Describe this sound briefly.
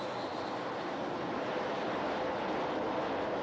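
Carrier jet fighter's turbojet engine running up on the catapult.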